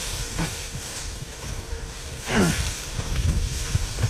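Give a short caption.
Tall grass rustling and brushing against the microphone as someone wades through it, over a low wind rumble on the microphone.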